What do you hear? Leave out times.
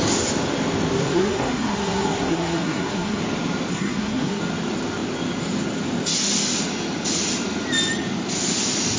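Keihan 2400 series electric commuter train pulling into a station and braking to a stop. Its running noise swells as it arrives, with a whine that falls steadily in pitch as it slows.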